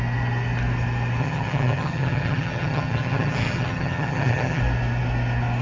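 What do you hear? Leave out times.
Electric lift motor of a pop-up TV cabinet running, raising the screen out of the desk with a steady, even hum.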